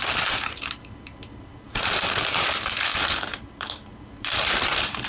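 A clear plastic zip bag holding smaller baggies of screws crinkles as it is handled and turned over. The crinkling comes in three spells with short pauses between, and there are a couple of light clicks in the middle pause.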